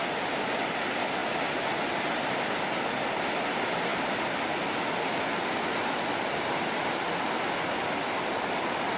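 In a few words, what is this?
river rapids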